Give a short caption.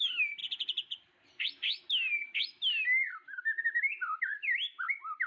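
White-rumped shama singing: a long phrase of loud, clear whistled notes gliding up and down, opening with a fast trill.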